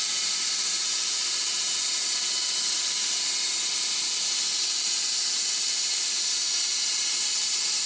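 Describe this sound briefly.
Grizzly G0602 metal lathe running steadily, a whine of several steady tones over a hiss.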